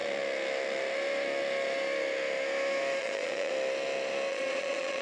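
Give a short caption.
Flex cordless hammer drill in hammer mode, on speed 2, boring into a concrete block with a new masonry bit.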